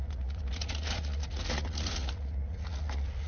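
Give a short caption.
Plastic bubble mailer being torn open and crinkled by hand, irregular crackling and scraping with a few sharp louder snaps, over a steady low hum.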